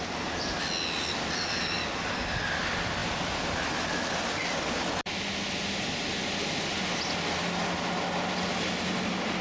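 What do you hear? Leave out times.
Steady outdoor rushing noise.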